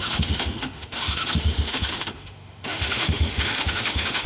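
Small air-cooled motorcycle engine running on lighter fluid, sputtering and catching unevenly. It cuts out briefly twice, then fires more steadily from about three seconds in.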